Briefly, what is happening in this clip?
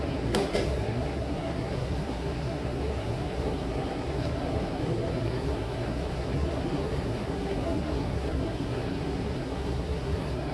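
Hankyu Takarazuka Line electric train running between stations, heard inside the passenger car.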